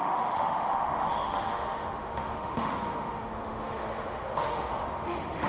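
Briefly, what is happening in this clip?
Racquetball rally.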